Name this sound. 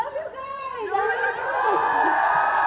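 crowd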